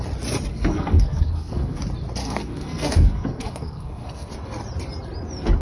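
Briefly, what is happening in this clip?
Van seat on a swivel base being moved by hand: a few knocks and clunks from the metal seat frame.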